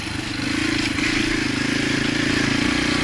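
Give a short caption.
Yamaha TTR125 dirt bike's single-cylinder four-stroke engine running on a trail ride, its revs rising and falling as the throttle is opened and closed.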